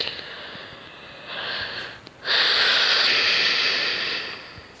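A person breathing out close to the microphone: a faint breath about one and a half seconds in, then a longer, louder exhale of about two seconds.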